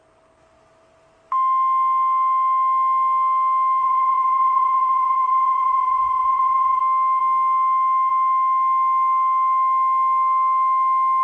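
NOAA Weather Radio's 1050 Hz warning alarm tone: one steady, loud beep that starts about one and a half seconds in, holds unchanged for about ten seconds and cuts off sharply. It is the alert signal that a warning broadcast is about to follow, here a severe thunderstorm warning.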